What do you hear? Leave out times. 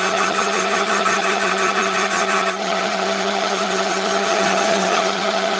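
A handheld electric power tool running at a steady speed as it smooths down the worn, grooved oil-seal surface on a Perodua Kancil camshaft.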